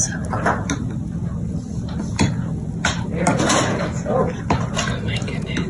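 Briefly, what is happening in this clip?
Metal spoon stirring frothy milk in a ceramic mug, clinking sharply against the cup several times, with faint voices in the background.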